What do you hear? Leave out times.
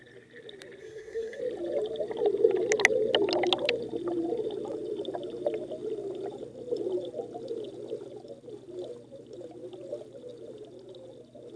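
Aquarium water bubbling and gurgling, heard underwater through a submerged action camera's waterproof housing, so it sounds dull and muffled; the air bubbles stream continuously through the tank.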